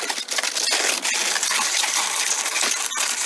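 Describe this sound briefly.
Inflated 260Q latex modelling balloons rubbing against each other and against the hands as they are twisted and pressed together, a dense run of small crackles and rubs.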